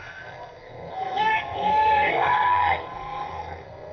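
Soccer players shouting to each other across an open pitch during play, with a couple of loud, high-pitched calls in the middle. A steady low hum runs underneath.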